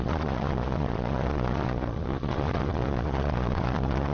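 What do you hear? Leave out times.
Wind buffeting the microphone over the steady running of a BMW R1200GS motorcycle's flat-twin engine and its tyres on a dirt road, while riding at steady speed.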